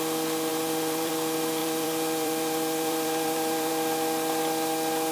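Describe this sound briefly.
Light helicopter in cruising flight: the engine and rotors make a steady hum of several tones over a faint hiss.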